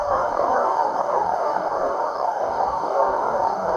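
Weather radio hissing with static: a steady, thin band of noise, the broadcast signal weak and barely coming through.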